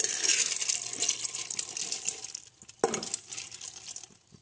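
Split dal grains pouring out of a bowl into a metal pressure cooker, a dense pattering rattle for about two and a half seconds. A sharp knock comes about three seconds in, then a few last grains fall.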